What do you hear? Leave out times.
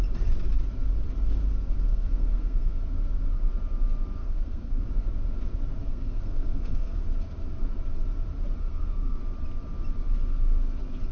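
City bus driving along a street, its engine and road rumble heard steadily from inside the cabin, with a faint thin whine above.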